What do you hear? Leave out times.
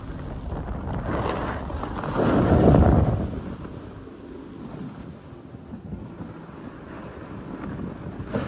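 Wind rushing over the microphone and snow hissing and scraping under a rider gliding down a groomed slope.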